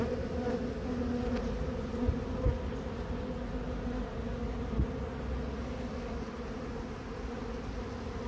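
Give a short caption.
Steady buzzing hum of a large honeybee colony swarming over its exposed, smoked comb.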